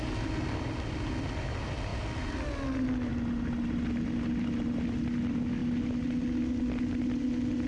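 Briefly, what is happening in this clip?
Onboard sound of an electric-powered RC flying wing: the motor and propeller run with a steady whine under low wind rumble on the camera.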